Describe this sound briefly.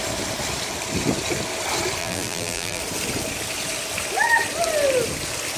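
Swimming pool water trickling and lapping.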